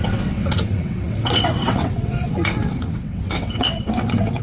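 Glass bottles clinking against one another as they are picked up from a pile and dropped into a plastic sack: several sharp clinks, about a second apart.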